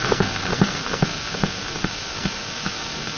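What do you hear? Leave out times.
Knocks from a microphone being handled on its stand.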